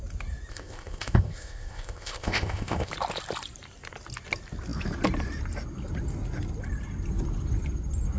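Water splashing and trickling against a plastic Old Town kayak as it moves and turns, with several short knocks between about a half and five and a half seconds in, over a steady low rumble.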